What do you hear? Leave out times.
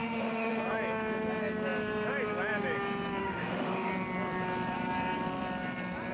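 Radio-control model airplane engines running at high revs, a steady buzzing tone whose pitch slowly rises and falls with throttle and the plane's passes.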